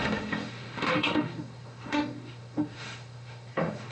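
A model airliner being handled and turned around on a glass display-cabinet shelf: a few sharp clicks and knocks, about a second apart.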